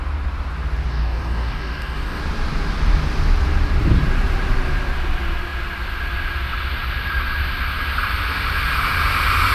erkrath-hochdahl, hochdahlerstr, bahngleise
passierender zug an deutschlands steilstem streckenanstieg, mittgas
- soundmap nrw
project: social ambiences/ listen to the people - in & outdoor nearfield recordings